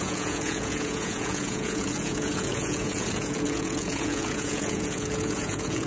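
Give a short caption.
Industrial twin-shaft plastic shredder cracking and crunching a plastic toy car.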